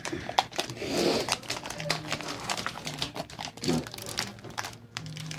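Foil booster pack wrappers crinkling and trading cards being handled, a run of small crackles with a louder rustle about a second in.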